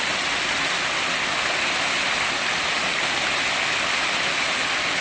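Water cascading down a concrete spillway and splashing into a shallow stream: a steady rush that does not change.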